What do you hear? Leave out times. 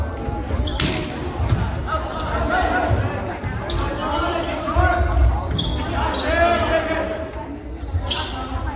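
Volleyball rally in a gym: the ball is struck and bounces on the hard floor as a handful of sharp knocks, with players and spectators calling out throughout. The sounds echo around the large hall.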